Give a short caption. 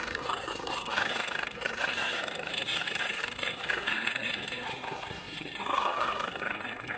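Garbled, warbling voice audio over a video-conference link.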